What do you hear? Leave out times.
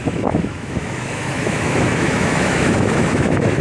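Riding on a motorcycle in city traffic: wind buffets the microphone in uneven gusts over the running motorbike and the surrounding road traffic.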